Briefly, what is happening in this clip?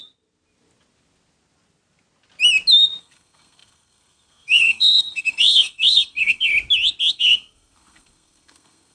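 Orange-headed thrush singing in loud bursts of rapid, wavering whistled phrases, about five bursts separated by short silences.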